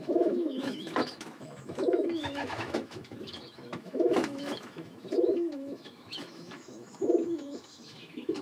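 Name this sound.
pigeon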